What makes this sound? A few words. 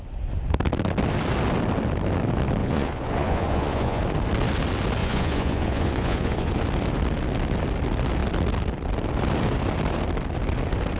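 wind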